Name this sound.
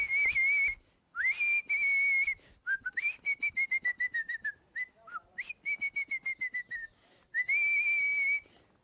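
whistling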